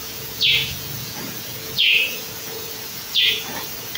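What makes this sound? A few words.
bird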